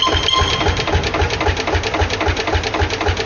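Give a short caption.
K.L. Bulldog tractor's single-cylinder two-stroke hot-bulb engine idling.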